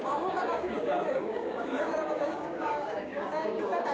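Indistinct voices of people talking off-microphone, quieter than the main speaker, as background chatter in a room.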